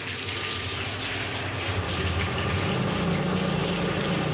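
Water at a rolling boil in a steel saucepan on an induction cooker: a steady rushing bubbling with a low hum beneath that grows a little about two seconds in.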